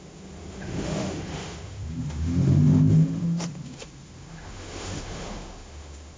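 A passing motor vehicle's engine swelling up and fading away over a few seconds, with a smaller swell after it. Two sharp clicks come just after the loudest point.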